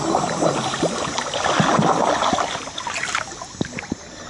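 Water splashing and sloshing around a swimmer holding onto the stern of a paddled inflatable kayak, an uneven run of splashes that is louder over the first few seconds, then eases off.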